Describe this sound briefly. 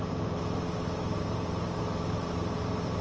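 Piper Cherokee 180's four-cylinder Lycoming O-360 engine and propeller running steadily at cruise, heard inside the cabin as a constant, unchanging hum.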